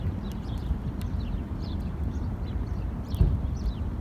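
Small birds chirping in quick, short falling notes, several a second, over a low rumble, with a few sharp crackles from a burning heap of matchsticks.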